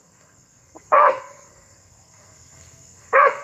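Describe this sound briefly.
A beagle-type hound barking as it trails by scent.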